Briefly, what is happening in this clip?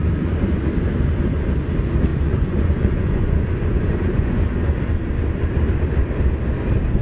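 Loaded rock-train gondola cars rolling past: a steady rumble of steel wheels on the rail.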